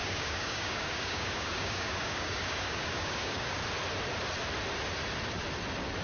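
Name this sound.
freight train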